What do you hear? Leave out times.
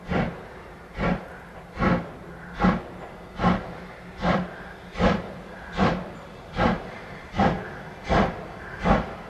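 Double-headed steam locomotives 41 1144 and 95 1027 working hard with a heavy gravel train. Their exhaust beats are loud and evenly spaced, slowly picking up pace and growing louder as the engines draw nearer.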